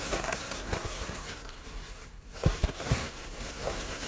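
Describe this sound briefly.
Plastic bags rustling and crinkling in irregular bursts as they are handled and shifted, with a few sharp crackles and a faint low hum underneath.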